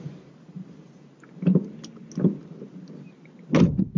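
A few soft knocks and rustles of handling inside a car cabin, then one sharp, loud knock near the end followed by a smaller one.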